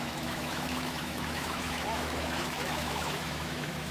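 Small waves lapping and trickling among shoreline rocks, over a steady low hum.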